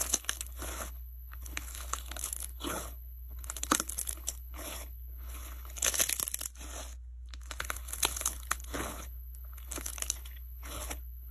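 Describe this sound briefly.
Jelly slime with melamine-sponge peach-flesh pieces being squeezed and kneaded by hand, giving wet crackling and crunching in repeated bursts with short pauses between squeezes. A steady low hum runs underneath.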